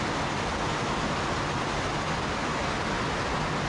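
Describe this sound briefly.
Heavy rain falling in a steady downpour, a dense even hiss that holds constant throughout.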